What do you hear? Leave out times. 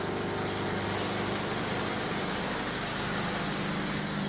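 Automatic wall-plug assembly machine running, fitting screws into plastic wall plugs: a steady mechanical hum over a constant hiss.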